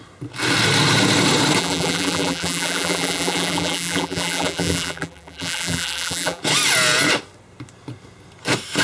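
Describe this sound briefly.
Handheld power drill with a 3/16-inch bit boring holes through a thin metal barrel sleeve.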